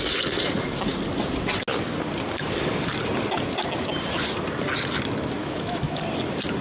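A person gnawing meat off a braised duck neck: irregular small clicks and smacks of biting and chewing, scattered through the stretch.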